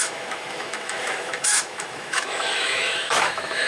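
Steam iron on a wool pressing mat steaming fabric from the back to fuse wool appliqué motifs: short puffs of steam, then a steady hiss from about two and a half seconds in, with a single knock of the iron against the board a little after three seconds.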